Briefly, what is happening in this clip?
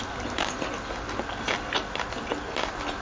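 Close-miked chewing and crunching of crispy lechon belly, roast pork with crackling skin.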